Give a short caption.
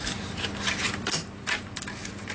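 Stiff plastic blister packaging being pried off its cardboard backing with a small tool: a run of irregular sharp clicks and crackles of flexing plastic.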